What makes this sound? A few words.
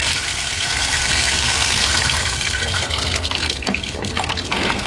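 hose water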